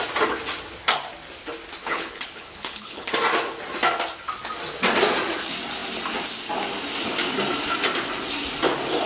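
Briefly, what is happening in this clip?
Dishes and cutlery clattering in many small knocks and clinks, with indistinct voices at times.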